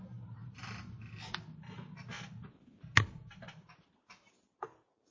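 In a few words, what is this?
clicks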